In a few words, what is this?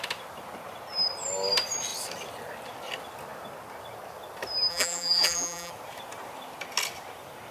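songbird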